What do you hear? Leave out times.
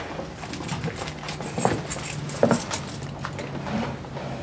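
Rustling and light clicks of things being handled and rummaged at a bedside nightstand.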